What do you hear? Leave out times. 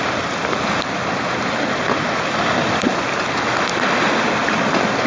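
Steady wash of small waves breaking on a pebble lakeshore, with scattered sharp clicks of pebbles knocking together underfoot as someone walks over the stones.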